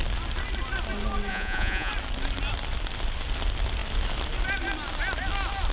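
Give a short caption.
Distant shouts and calls of players across a football pitch over a steady hiss.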